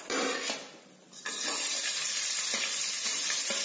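A few clinks of a steel plate as sliced onions are tipped into hot oil in a pan, then the onions sizzle steadily in the oil from about one and a half seconds in.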